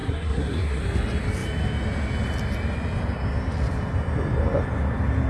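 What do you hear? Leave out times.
Electric RC aerobatic biplane (FMS Pitts Special 1400 V2) making a low, slow pass.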